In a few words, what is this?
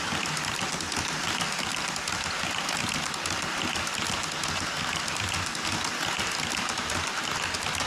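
model train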